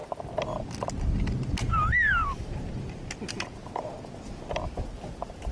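Light metal clicks and clinks from zipline harness and trolley hardware as the rider shifts in the harness and grips the handle strap, with a low rumble of wind on the microphone about half a second in. A single short squeal rises and then falls about one and a half seconds in.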